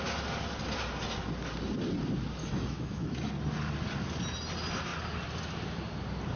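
Road traffic driving past close by: a pickup truck and then a utility truck, with a steady low engine hum and tyre noise.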